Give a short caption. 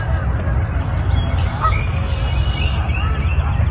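Outdoor birds calling, short rising and falling calls scattered throughout, among them honks like those of geese, over a steady low rumble.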